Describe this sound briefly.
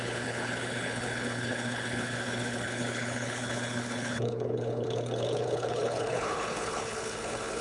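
Bandsaw running, its blade cutting a walnut blank, with a steady motor hum. The sound changes abruptly several times.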